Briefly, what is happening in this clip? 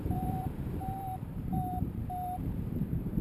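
Wind buffeting the microphone in flight as a rumbling rush.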